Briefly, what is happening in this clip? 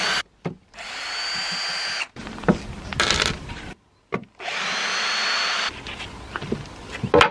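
Cordless drill backing screws out of old wooden planks.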